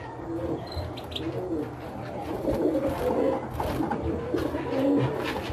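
Pigeons cooing repeatedly in low, rolling phrases, with short splashes from small finches bathing in a water dish.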